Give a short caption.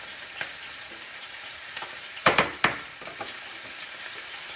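Scallops searing in hot olive oil in a frying pan, a steady sizzle. A few sharp clacks break through it.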